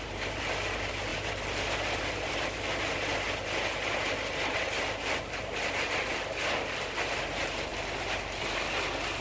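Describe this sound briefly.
Steady noise inside a car driving on a highway, with a low engine drone under an even rushing of road and air.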